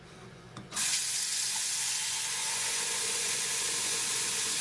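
Kitchen tap turned on about a second in, a steady stream of water splashing into a stoneware bowl in a stainless steel sink and filling it.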